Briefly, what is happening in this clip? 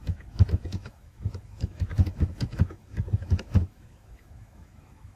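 Typing on a computer keyboard.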